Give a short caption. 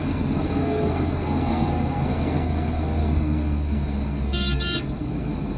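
Maruti Gypsy's engine running steadily on the move, heard from inside the cabin.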